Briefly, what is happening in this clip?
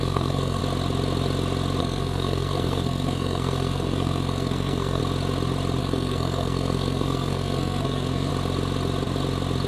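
RUF RT12's twin-turbo flat-six idling steadily in its cold-start warm-up, an even, unchanging idle with no revs.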